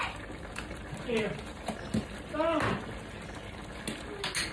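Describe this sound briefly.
Kitchen handling beside a wok: a few sharp clicks and knocks of utensils or containers.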